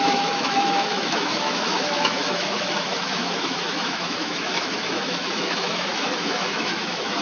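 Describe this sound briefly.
Steady hiss of falling rain.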